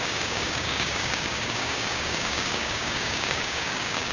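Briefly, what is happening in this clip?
Steady rain, an even hiss, with three sharper single drop impacts standing out.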